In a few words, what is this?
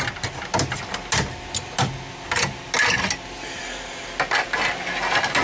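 handling noise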